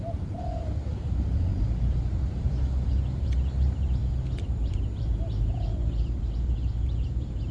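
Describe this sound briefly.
Doves cooing outdoors.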